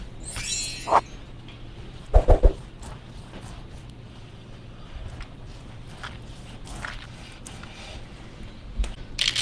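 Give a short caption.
Baking paper crinkling and rustling as a silicone pastry brush works glaze over rolls on a baking tray.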